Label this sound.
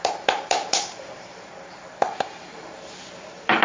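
whisk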